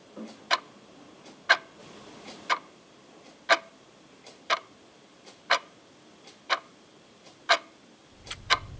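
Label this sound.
wall clock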